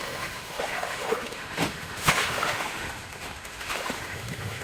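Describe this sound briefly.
Water running steadily through a net and splashing into a woven basket fish trap full of small puti fish.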